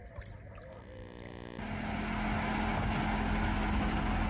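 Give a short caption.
A motor vehicle running.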